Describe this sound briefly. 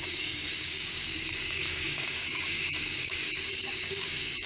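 Hot water pouring in a steady stream into a white basin and running down its drain, a constant hiss.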